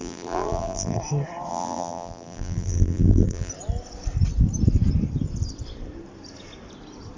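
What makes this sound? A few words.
wind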